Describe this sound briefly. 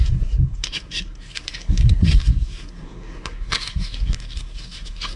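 Small metal clicks and scrapes as a screwdriver works the plug out of a female flat-face hydraulic coupler.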